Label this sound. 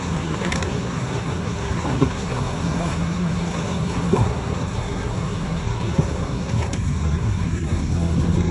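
machine hum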